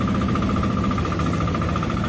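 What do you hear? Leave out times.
Mini tractor and the engine-driven grass chopper it tows running steadily while the chopper cuts tall grass and blows it into a mesh cage trailer. A steady high whine sits over the continuous engine noise throughout.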